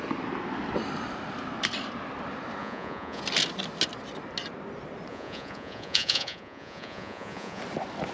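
Metal rods of an old TV aerial clinking and scraping as it is handled, with a few sharp clicks and knocks in small clusters, the loudest burst near the middle, over a steady outdoor background hiss.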